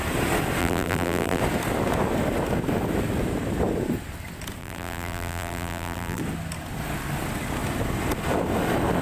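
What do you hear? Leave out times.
A motorcycle on the move, its engine and road noise under heavy wind rumble on the microphone.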